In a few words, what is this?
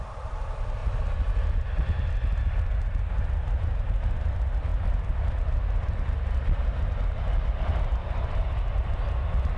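jet engine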